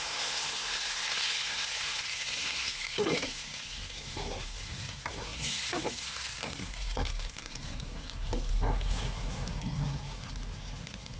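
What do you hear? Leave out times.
Chayote, onion and tomato sizzling in hot oil in a wok, with a spatula scraping and tapping as they are stirred.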